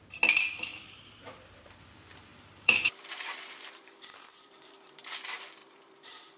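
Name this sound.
lead shot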